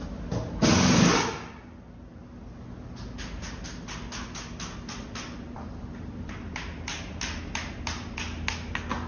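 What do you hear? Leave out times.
Pneumatic tool worked at a car's front wheel.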